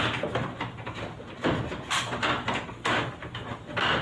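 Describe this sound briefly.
Irregular clicks, taps and rustling from hands working on the plastic casing of a wall-mounted split air conditioner's indoor unit.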